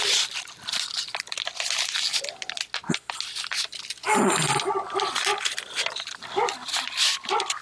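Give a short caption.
Crinkling and rustling of plastic pockets and paper as small embellishments are handled and pushed into a book's pockets, with many small clicks and taps.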